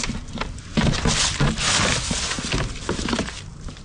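Items being handled on a table: a string of light knocks as plastic objects are set down and picked up, with a plastic bag rustling about two seconds in. It gets quieter near the end.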